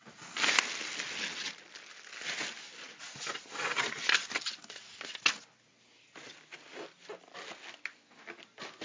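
Paper crinkling and rustling as a shoebox is unpacked by hand: a long run of dense crinkling, then shorter, scattered rustles and handling noises in the second half.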